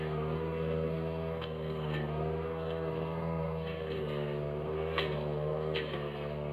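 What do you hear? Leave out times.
Backpack brush cutter engine running at high revs.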